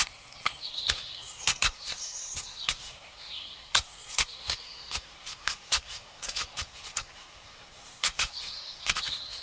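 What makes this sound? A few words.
digging soil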